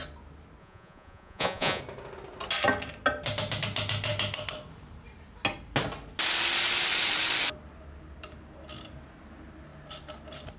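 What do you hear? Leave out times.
Hammer blows on the steel parts of an old metal-cutting saw during disassembly.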